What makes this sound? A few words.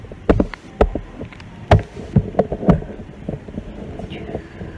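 knocks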